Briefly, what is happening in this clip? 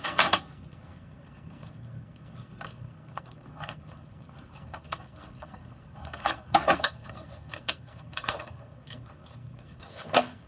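Flexible corrugated stainless-steel hose and its brass fitting being handled on a wooden workbench: scattered metallic clinks, knocks and rattles of the hose coils.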